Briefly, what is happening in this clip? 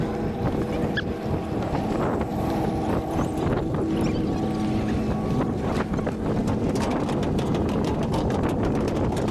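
A steady engine hum at a constant pitch, with footsteps and knocks over it.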